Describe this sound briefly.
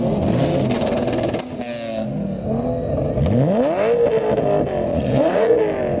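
Parked BMW M3-type performance cars revving their engines over and over.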